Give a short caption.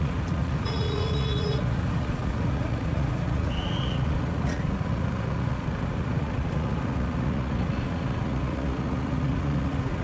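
Steady roadside street ambience.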